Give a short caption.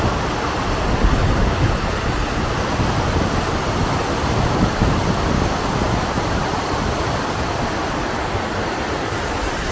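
A fast-flowing river rushing over rocky rapids, a steady noise of white water, with wind buffeting the microphone.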